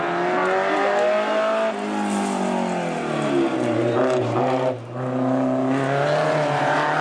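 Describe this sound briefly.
Hill climb race cars driven hard past the spectator, one after another, the engine note rising and falling again and again as they rev up and back off.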